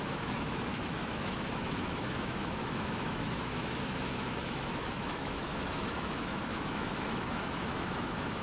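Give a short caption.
Mahindra Yuvo 585 DI tractor's four-cylinder diesel engine running steadily as the tractor drives along, under a constant rushing noise.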